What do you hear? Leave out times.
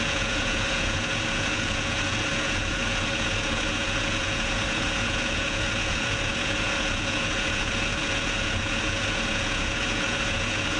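Cessna 172's piston engine and propeller running steadily in level flight: an even, unbroken drone with a few steady tones.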